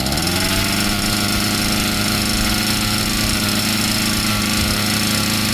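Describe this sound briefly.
Two-stroke engine of a large RC helicopter being cranked.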